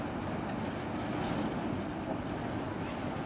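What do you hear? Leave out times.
Steel wheels of a rail-mounted gantry rolling on track: a loud, steady rumble and rattle of metal on rail, with a few faint clicks.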